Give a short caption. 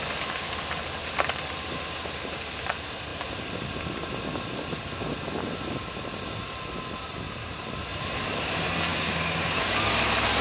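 Driving noise picked up by a camera mounted outside on the front plow frame of a 1992 Chevy Suburban: a steady rush of wind and road noise with the truck's running gear underneath.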